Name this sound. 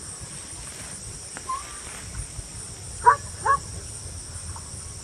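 animal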